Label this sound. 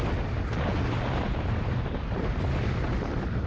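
wind noise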